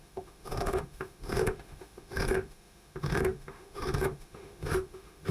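Scissors cutting through burlap (hessian): a series of about seven snips, roughly one a second, the loudest near the end.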